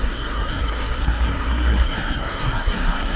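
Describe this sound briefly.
Sodi SR4 go-kart engine running continuously during a race, under a heavy low rumble.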